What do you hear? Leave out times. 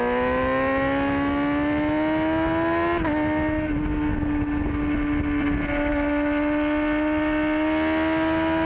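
Sport motorcycle engine under hard acceleration, heard from the bike itself.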